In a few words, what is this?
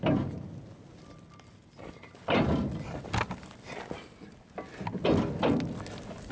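footsteps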